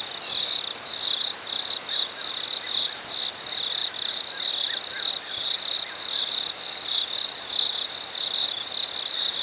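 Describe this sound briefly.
Crickets chirping in a steady, rapidly pulsing high-pitched chorus.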